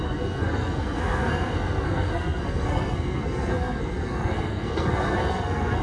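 Container wagons of a long freight train rolling through a level crossing: a steady, loud rumble of wheels on the rails.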